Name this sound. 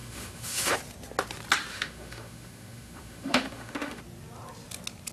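handling noise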